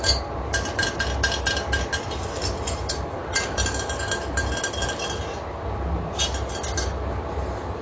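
Fingernails tapping quickly on a glazed ceramic unicorn figurine, in several short runs of light clicks with pauses between them.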